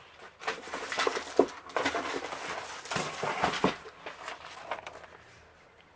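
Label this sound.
plastic packaging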